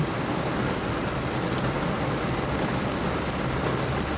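Heavy rain drumming steadily on the roof and windows of a car, heard from inside the cabin.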